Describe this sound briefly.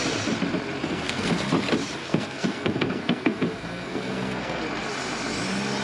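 Wheel loader's diesel engine working, its pitch rising and falling as it revs while scooping and lifting manure.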